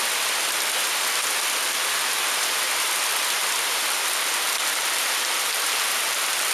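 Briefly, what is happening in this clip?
Steady hiss of heavy thunderstorm rain.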